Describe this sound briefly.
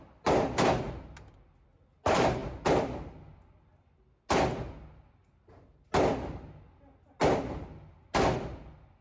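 Century Arms VSKA AK-pattern rifle in 7.62x39 firing about a dozen single semi-automatic shots at an uneven pace, some in quick pairs, each echoing in an indoor range.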